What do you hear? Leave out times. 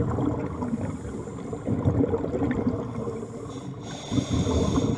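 Scuba regulator breathing underwater.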